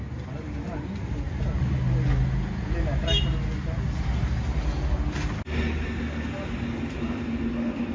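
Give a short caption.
Road traffic with people talking, in three stretches split by two abrupt cuts; a steady low hum runs through the last stretch.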